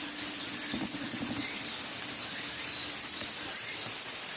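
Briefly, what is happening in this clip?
Small birds chirping over and over in quick, short falling notes above a steady high-pitched drone.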